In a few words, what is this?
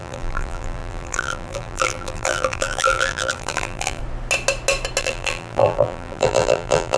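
spoon in shaker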